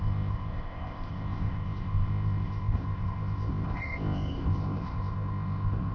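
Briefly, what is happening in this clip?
Inside an electric Joban Line train running along the track: a steady low hum under rumbling running noise, with motor tones slowly rising in pitch as the train gathers speed.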